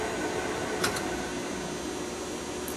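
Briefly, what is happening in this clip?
Feeler turret lathe running with a steady hum and whine.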